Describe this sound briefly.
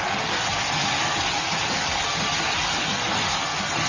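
Chicken pieces with onion and carrot frying in oil in a pot: a steady sizzling hiss as they are stirred.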